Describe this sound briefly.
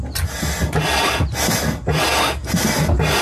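Hand pump on its deflate setting, worked in quick even strokes to suck the air out of an inflatable stand-up paddle board.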